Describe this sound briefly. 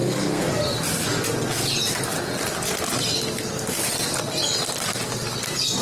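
Irregular rustling, crackling and fluttering from a plastic-taped parcel of live lovebirds in a wire cage as it is handled.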